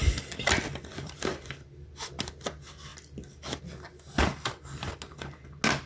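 Plastic cassette cases handled and shuffled: scattered light clicks and rustles, with a couple of sharper clicks about five and a half seconds in.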